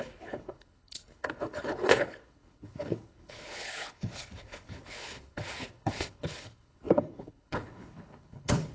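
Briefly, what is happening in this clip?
Hand tools being handled and put away and a workbench being cleared: scattered clicks and knocks of wood and metal.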